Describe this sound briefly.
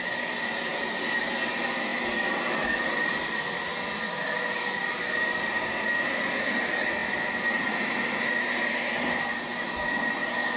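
Battery-powered handheld blower running steadily at full speed, a rushing of air with a high whine held throughout.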